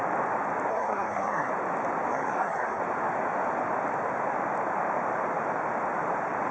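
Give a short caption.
Steady rushing of river water pouring through white-water rapids.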